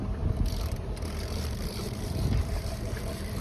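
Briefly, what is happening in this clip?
Tiara 2700 Open fishing boat's engine running steadily, a low rumble under wind and water hiss, with a few short knocks.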